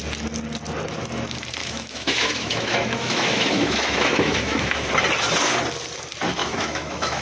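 Hydraulic excavator bucket digging into rocky soil, with stones and earth crunching and scraping, heaviest for a few seconds mid-way, over the diesel engine running underneath.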